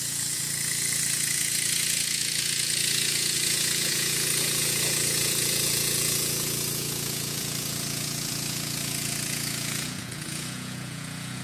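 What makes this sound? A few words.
pressure washer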